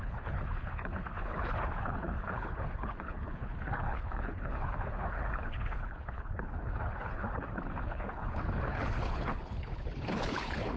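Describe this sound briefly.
Choppy water splashing and sloshing against a sea kayak's hull as the paddle strokes through it, under a steady low wind rumble on the microphone.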